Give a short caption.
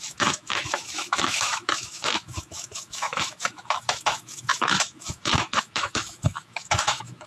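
A spoon scraping and tapping in a plastic tray as sticky rice cake is spread and pressed into it.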